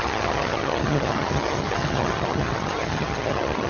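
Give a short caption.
Ocean surf washing steadily onto the shore, with a low, irregular rumble of wind on the microphone.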